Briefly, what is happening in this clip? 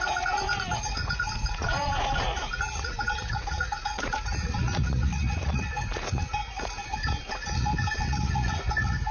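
Flock of sheep bleating, with repeated short calls over the steady ringing of neck bells.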